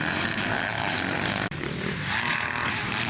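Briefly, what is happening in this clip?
Motocross bike engines racing on the track, revving up and down.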